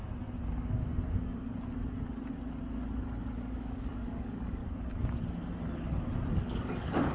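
An engine running steadily: a low rumble with a constant hum. A single sharp knock sounds near the end.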